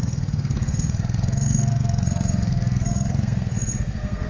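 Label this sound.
vehicle engine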